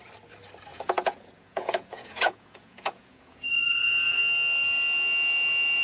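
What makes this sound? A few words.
blower fan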